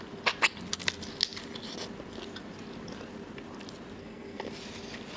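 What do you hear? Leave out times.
Close-miked eating by hand: biting into and chewing spicy tiger prawns, green beans and rice, with sharp crunches.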